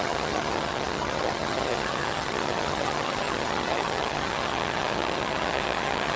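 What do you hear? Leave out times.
Steady rushing wash of surf breaking on a sandy beach, with faint voices and calls of many people scattered through it.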